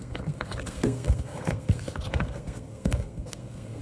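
Handling noise from a recording camera being moved and tightened in place: irregular knocks and clicks, a few sharper ones about a second in and near the two-second mark.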